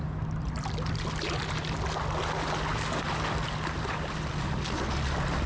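Pool water splashing and lapping as a swimmer pushes off and swims freestyle, his arm strokes and kicks churning the surface. The splashing starts about half a second in and goes on unevenly, over a steady low hum.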